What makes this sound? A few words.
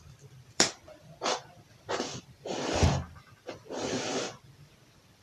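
sack rustling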